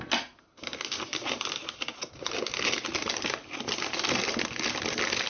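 Plastic wrapper of a dog dental-stick treat crinkling and rustling as it is handled and opened, a dense run of crackles starting about half a second in.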